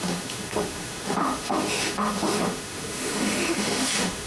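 An illustrated picture card being slid out of a wooden kamishibai theatre frame: a series of light knocks and scrapes of card against wood, then a longer rub near the end.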